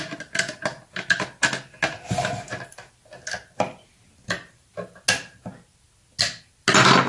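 Hand screwdriver giving the final tightening to screws in the plastic body of a MicroJig GRR-RIPPER push block: a run of small irregular clicks and ticks that thin out through the middle, with a louder burst of handling noise near the end.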